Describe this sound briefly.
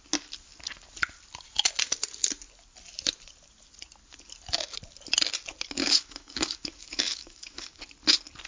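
Bites into a chocolate-coated Magnum ice cream bar, its crisp chocolate shell cracking in many sharp crunches, with chewing of the shell and ice cream between bites.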